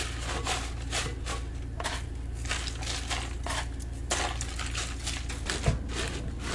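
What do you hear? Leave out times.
Hands washing radish greens in a basin of water in a steel sink: water splashing and dripping as the leaves are swished, lifted and dunked.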